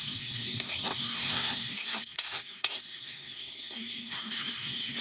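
Ground pork and garlic sizzling in a metal wok while a spatula stirs and scrapes it, with several sharp clicks of the spatula against the pan.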